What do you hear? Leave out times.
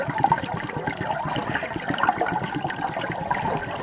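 Scuba divers' exhaled air bubbling out of their regulators, heard underwater.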